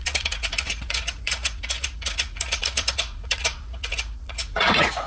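Quick, irregular light metallic clicks and clinks, several a second, from steel parts and tools being handled while a hydraulic shop press with a bottle jack is set up. A brief, louder scrape comes near the end.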